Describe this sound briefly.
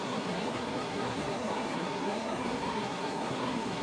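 Servo-driven four-colour flexo label printing machine running.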